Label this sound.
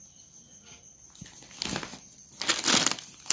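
storage bag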